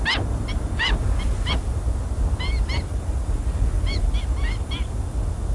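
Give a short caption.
A flock of waterbirds calling.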